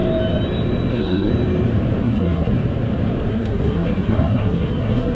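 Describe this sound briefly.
Running noise inside a JR East E257-series limited express train as it comes to a stop: a steady low rumble.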